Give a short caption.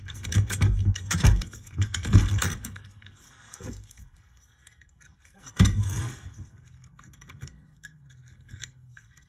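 Metal hand tools working on fasteners and parts of a Yamaha YZ250F engine.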